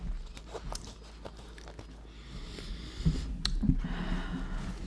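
Close-up eating of soft macaroni and cheese: wet chewing with mouth smacks and small clicks, busier and louder in the second half.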